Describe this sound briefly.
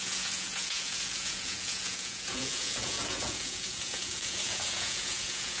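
Beef shoulder searing in olive oil in a hot frying pan: a steady sizzle.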